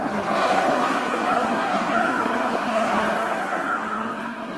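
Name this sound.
road traffic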